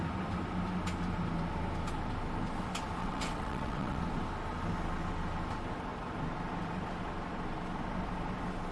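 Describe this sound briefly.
Tour bus running on the road, heard from inside its cabin: a steady engine drone over road rumble.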